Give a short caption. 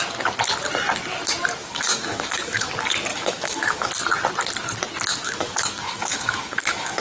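Close-up eating sounds: kochuri and chana alu sabji being chewed, with many short, irregular wet mouth clicks.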